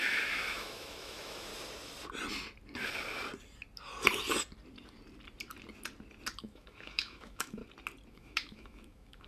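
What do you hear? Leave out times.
A man eating a spoonful of ground-meat soup.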